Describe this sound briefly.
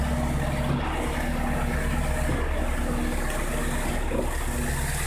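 Concrete pump running steadily.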